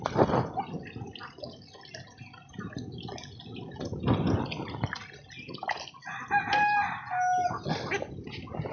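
Water from a garden hose splashing and dripping into a steel basin and the pond, with scattered knocks as the basin is handled. A rooster crows once, about two-thirds of the way through, in two drawn-out notes, the second a little lower.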